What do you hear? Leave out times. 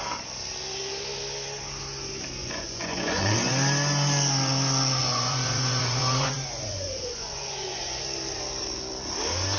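Two-stroke petrol chainsaw cutting through wooden crate boards.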